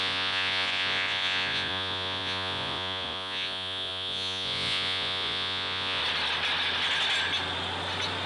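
Truck-mounted borewell drilling rig running under load while boring: a steady low engine drone under a harsh rattling hiss. The drone shifts in pitch for a moment about three and a half seconds in.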